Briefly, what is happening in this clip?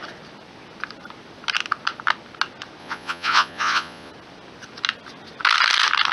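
Plastic 2x2 Rubik's Cube being turned by hand: scattered clicks and rattles of its layers snapping round.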